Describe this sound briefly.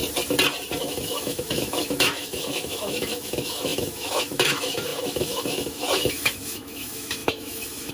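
Steel ladle scraping and knocking against an iron kadai as rice is stir-fried, in three spells of quick strokes with quieter stretches between, over a low steady sizzle.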